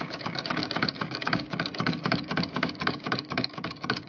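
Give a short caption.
Bottle jack being pumped by its handle to raise the vehicle.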